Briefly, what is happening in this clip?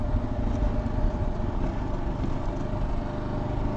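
Motorcycle engine running steadily as the bike is ridden along a dirt trail, with a constant low rumble.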